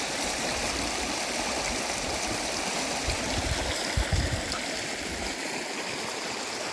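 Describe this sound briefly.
Shallow mountain stream running over stones: a steady rush of rippling water. Two brief low rumbles come in late.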